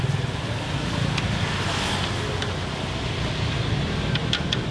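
Motorbike street traffic running steadily past, with a hiss of oil frying in a wok over it. A few sharp metallic clicks come near the end.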